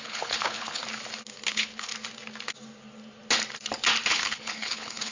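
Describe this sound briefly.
Blocks of pearly gym chalk being snapped apart and crushed in bare hands: dense, crisp crunching and crackling as the chalk crumbles to powder, with many short snaps throughout.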